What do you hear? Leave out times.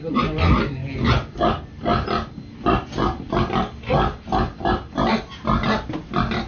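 Pigs calling, many short calls in quick succession.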